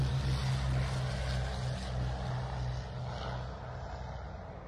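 Aircraft engine drone with a low pulsing beat, fading away steadily toward the end.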